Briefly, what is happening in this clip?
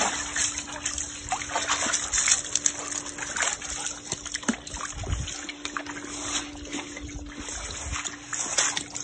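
Dogs moving about and splashing in a plastic kiddie pool, with water trickling and sloshing.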